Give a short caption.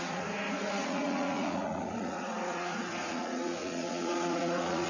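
Several race cars' engines running hard around a circuit, overlapping, their pitch rising and falling as they accelerate and shift.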